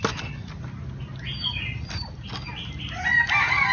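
A rooster crowing once, a long call in the last second and a half, over sharp clicks and knocks from handling puppies in a plastic crate.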